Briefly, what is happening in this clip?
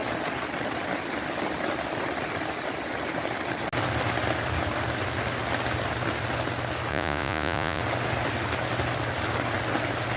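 Rain falling steadily, an even hiss of drops and running water.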